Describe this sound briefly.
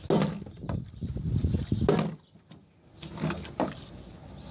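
A part-filled plastic water bottle knocking down onto wooden decking, with soft handling noise between.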